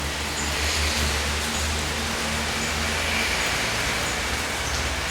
seeking shelter from the rain, i found myself in the covered entryway at the back of an apartment building, slightly away from the main road and it's wall of traffic noise. as the rain subsided a few birds began exclaiming their relief at it's end.
Maribor, Slovenia, August 2012